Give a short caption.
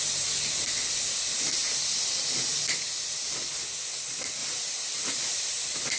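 Kitchen knife cutting green vegetables on a hard counter top.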